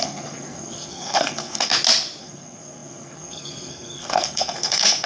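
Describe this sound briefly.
Alligator jaws crunching through a turtle shell, with sharp cracks of breaking shell.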